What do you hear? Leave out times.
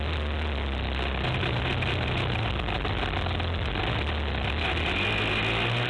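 Sport quad's single-cylinder engine running under throttle, heard close up from the machine itself.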